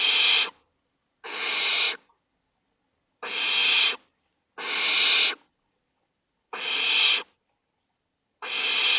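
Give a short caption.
Barn owl nestlings giving their hissing, snore-like food-begging calls.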